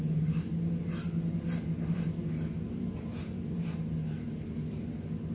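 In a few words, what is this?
pastry brush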